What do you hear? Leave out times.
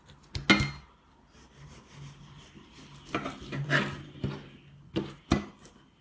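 Chinese cleaver knocking and scraping against a bamboo cutting board as pork fillet is sliced and handled, with about a dozen short, irregular clacks.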